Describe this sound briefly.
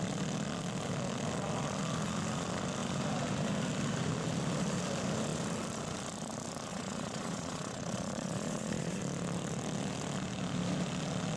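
Several racing garden tractors' small engines running hard together, a steady engine drone whose pitch wavers up and down as the machines go round the track.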